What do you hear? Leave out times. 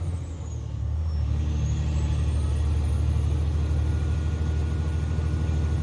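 Peterbilt semi truck's diesel engine pulling under load through four gear changes. The revs climb between shifts and drop briefly at each one, and a high whistle rises and falls with the revs.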